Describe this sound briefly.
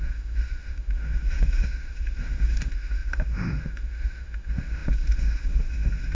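Wind rumbling on an action camera's microphone during a fast mountain-bike descent of a dirt forest trail, with scattered sharp knocks and rattles from the bike over the rough ground.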